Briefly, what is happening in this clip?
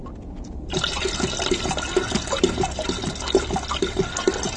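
Engine oil contaminated with water draining from the Kubota V3600 diesel's oil-pan drain hole and splashing steadily into a pail.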